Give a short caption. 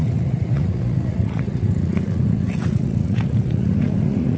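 A low, steady engine rumble that grows gradually louder, with scattered light clicks over it.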